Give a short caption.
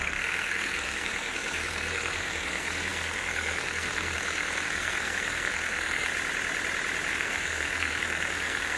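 Band sawmill machinery running steadily, a constant mechanical drone with a high whine.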